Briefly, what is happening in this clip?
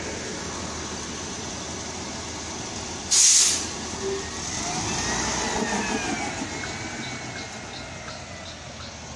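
New Flyer Xn40 city bus and its compressed-natural-gas engine running at the curb.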